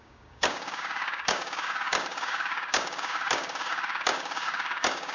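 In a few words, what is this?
pistol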